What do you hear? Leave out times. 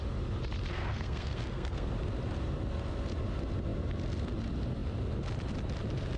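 Heavy wind buffeting on the microphone of a sport motorcycle riding at speed, with the bike's engine running faintly underneath.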